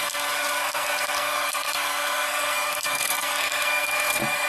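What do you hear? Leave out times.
Knocks and clicks of pallet-wood birdhouse panels and bar clamps being handled during a glue-up, scattered throughout.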